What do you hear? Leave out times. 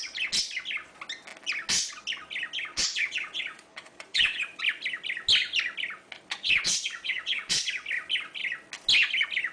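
Budgerigar warbling and chattering.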